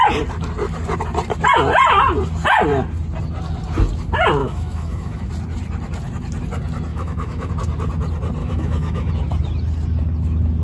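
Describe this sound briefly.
Labrador retrievers barking in short, sharp calls.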